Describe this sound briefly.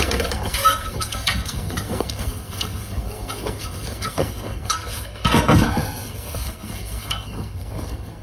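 Cloth rag rubbing around the cast alloy rim of a Honda SH150i scooter front wheel, wiping the bead seat clean.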